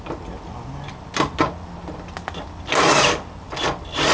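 Cordless impact wrench on the 22 mm front axle nut of a Honda CBR600 F4, run in five short bursts to break the nut loose. The longest and loudest burst, about half a second, comes a little past halfway.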